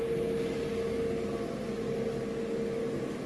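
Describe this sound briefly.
Steady mechanical hum with a constant mid-pitched tone and a lower tone beneath it.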